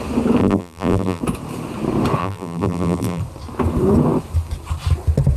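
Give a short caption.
Chair creaking and groaning under a man shifting his weight, a low noise that sounds like farting.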